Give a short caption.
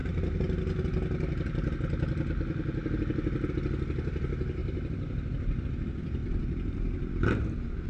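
Motorcycle engine idling steadily with a fast even beat.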